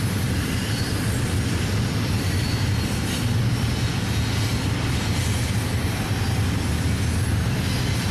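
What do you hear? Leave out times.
Double-stack intermodal freight train rolling past close by: a steady rumble of steel wheels on the rails, with faint high wheel squeal at times.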